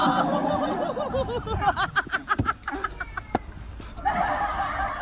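Laughter, a quick run of short rising-and-falling 'ha' sounds about two seconds in, with loud voices before and after it.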